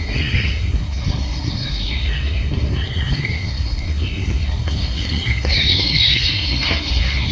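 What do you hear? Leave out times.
Chorus of several songbirds singing at once.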